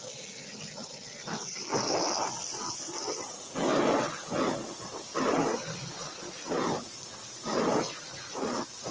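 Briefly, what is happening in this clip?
Water sprayed onto cloth car seat cushions, splashing in uneven bursts over a steady high hiss.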